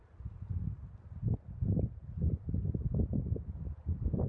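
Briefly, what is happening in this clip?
Wind buffeting the phone's microphone in irregular gusts, over a faint steady rush of a shallow river.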